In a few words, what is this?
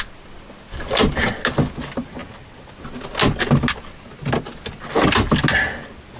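staple gun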